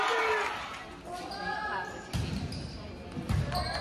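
Volleyball rally on a hardwood gym court: two dull thumps of ball and play, a little over a second apart in the second half, with spectators' voices and a shout at the start.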